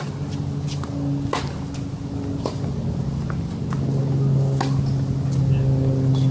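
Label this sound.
tennis ball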